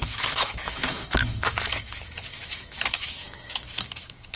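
Handling of a disc-bound paper planner: pages and plastic binding discs clicking as the spread is settled. A sharp click with a short thud about one and a half seconds in, then a few lighter ticks.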